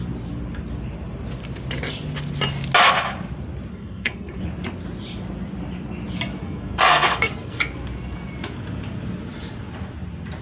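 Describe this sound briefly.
Metal hand tools clinking against a motorcycle engine during reassembly.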